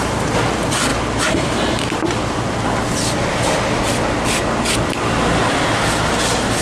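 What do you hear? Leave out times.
A knife cutting fruit on a cutting board.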